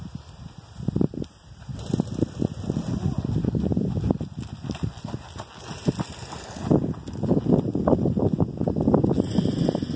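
A pony's hooves trotting on soft arena dirt: uneven low thuds that grow louder and denser in the second half as it comes close.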